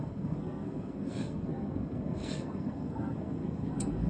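Steady low background rumble with two brief soft hisses, about a second and a half and two and a half seconds in.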